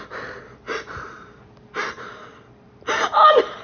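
A person's breathy gasps, short bursts about a second apart, then a louder voiced cry near the end.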